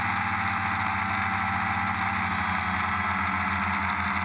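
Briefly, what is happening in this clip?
Multirotor drone motors and propellers heard from the drone's own camera: a steady, wavering whine over a buzzing hum.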